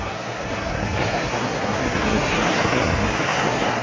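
Sea waves breaking and washing on the shore, a rushing surge that swells to a peak about three seconds in, with wind buffeting the microphone.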